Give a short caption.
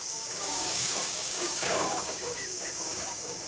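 Steam train running, heard from a passenger carriage: a steady hiss.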